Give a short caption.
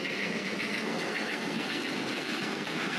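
Steam locomotive sounds from the DCC sound decoder in a model GWR 14xx tank engine, chuffing and hissing through its small speaker, mixed with the running noise of model wagons on the track.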